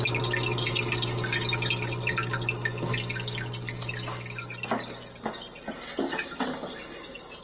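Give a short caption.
Aquarium water dripping and trickling.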